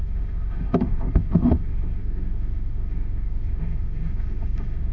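Vehicle engine running with a steady low rumble, heard from inside the cab, with a few short knocks about one to two seconds in.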